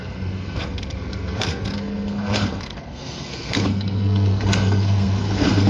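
Yamaha YZ250 two-stroke dirt bike being kick-started over and over without catching, a sharp knock of the kick-starter about once a second: its tank has run dry. A steady low engine hum runs underneath and dips briefly in the middle.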